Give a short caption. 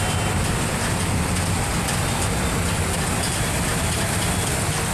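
Road traffic on a flooded street: car and motorbike engines running as they drive slowly through water covering the road, with a steady wash of noise.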